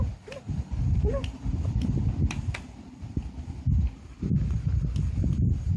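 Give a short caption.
Hound puppies whimpering.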